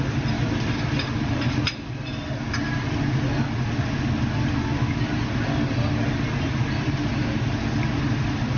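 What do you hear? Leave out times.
Steady low rumble of Korean BBQ restaurant background noise, with a few faint clinks of tableware.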